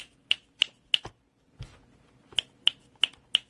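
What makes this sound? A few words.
finger snapping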